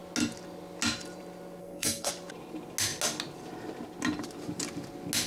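Click-type torque wrench clicking off bolt after bolt, sharp clicks often in pairs, about one a second. Each click signals that a crankcase bolt has reached the 19 Nm first-stage torque.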